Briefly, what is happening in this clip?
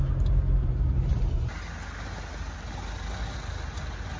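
Inside a car driving on a dirt road: a steady low rumble of engine and tyres, with a few knocks from bumps.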